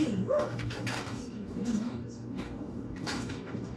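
A sharp clack of kitchen things being handled, then lighter clicks and taps, with a couple of brief wavering vocal sounds in between.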